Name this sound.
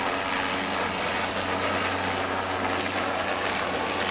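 helicopter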